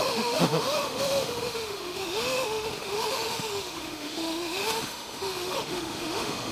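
Sur-Ron electric dirt bike's motor whining as it rides, its pitch wavering up and down with the throttle, over a steady hiss of wind and tyres through leaf litter.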